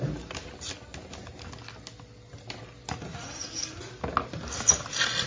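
Light handling noise from a multimeter, its probe lead and a motherboard: scattered small clicks, taps and rubbing, busier and louder about four seconds in.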